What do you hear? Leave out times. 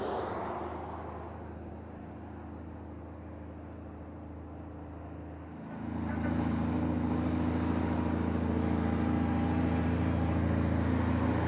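Heavy loaded truck's diesel engine pulling up a steep grade, a steady low drone that slowly grows louder.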